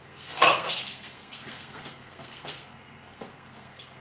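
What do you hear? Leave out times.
Scattered light knocks and clatter of a plastic-framed HEPA cabin filter being handled, set down on a wooden floor and fitted against a plastic box fan.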